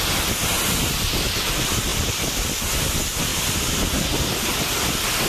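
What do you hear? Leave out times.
Strong storm wind buffeting the phone's microphone, over the hiss of heavy wind-driven rain: a loud, steady wash of noise with a ragged rumble underneath.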